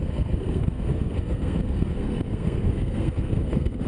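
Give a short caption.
Wind buffeting the microphone of a bicycle-mounted camera on a fast road-bike descent.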